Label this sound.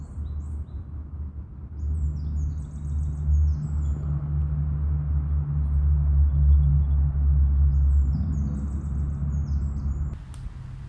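bird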